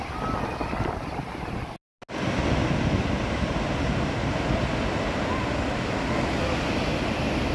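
Steady rushing of a tall waterfall and its rocky stream, with wind buffeting the microphone. The sound cuts out for a moment about one and a half seconds in, then returns louder and more even.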